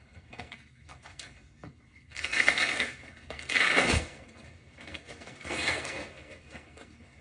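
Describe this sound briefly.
Hook-and-loop straps of a weight vest being pulled open and pressed shut as it is fastened.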